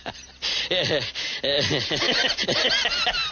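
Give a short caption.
A person's voice talking rapidly in quick short syllables.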